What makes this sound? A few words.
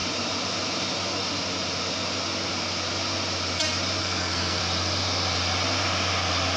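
truck engine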